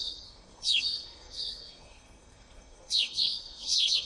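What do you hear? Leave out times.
Male house sparrow chirping.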